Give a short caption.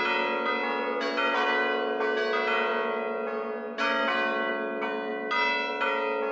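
Bronze church bells of a five-bell ring, rung from a keyboard and heard close up from inside the bell chamber. Several bells swing and strike in quick, overlapping strokes, their tones ringing on into one another without a pause.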